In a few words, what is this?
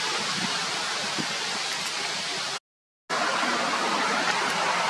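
background noise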